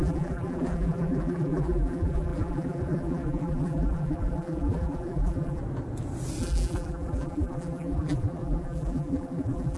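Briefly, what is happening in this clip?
Steady low rumble of engine and tyre noise heard inside the cabin of a car driving along a country road.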